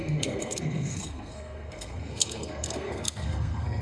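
Riveted galvanized steel bracket being flexed and handled by hand: scattered sharp metallic clicks and rattles as its riveted pivot joints move and the parts knock together. A low steady rumble runs underneath and grows louder about three seconds in.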